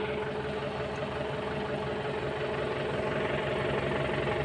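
Kubota M9540 tractor's diesel engine running steadily at idle.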